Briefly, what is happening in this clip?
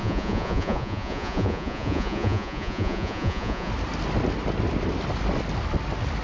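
A car's front wheel ploughing through deep flood water, churning and throwing up a bow wave: a continuous loud rushing splash.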